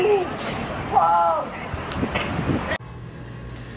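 City street noise with traffic and a person's voice calling out briefly twice. About three seconds in, it cuts off suddenly to a quieter, low steady hum.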